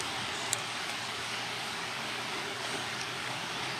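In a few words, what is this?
rifle shot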